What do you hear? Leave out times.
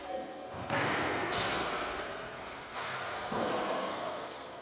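Loaded barbells with heavy plates dropped onto the lifting platform in a large gym hall.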